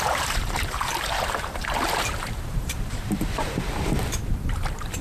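Feet splashing in shallow water and a wooden driftwood pole knocking against aluminium-trimmed canoes as two canoes are rafted together, with scattered sharp knocks over a low wind rumble on the microphone.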